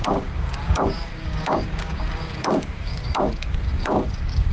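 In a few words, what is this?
machete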